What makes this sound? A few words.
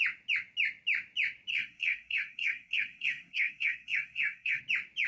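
cockatiel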